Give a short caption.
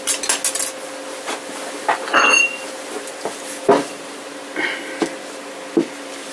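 About ten sharp, irregular knocks and clinks of objects being handled and set down on a worktable, among them a black 10-pound weight plate.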